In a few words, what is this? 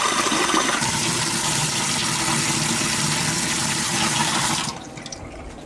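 water tap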